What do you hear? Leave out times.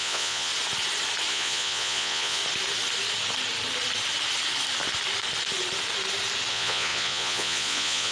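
Parboiled potato pieces deep-frying in hot oil in a kadhai: a steady sizzle with fine crackling.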